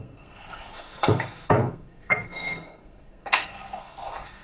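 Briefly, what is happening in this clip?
Dry whole peas scooped by hand from a ceramic bowl and dropped into a glass jar: irregular rattling and clinking against the bowl and jar.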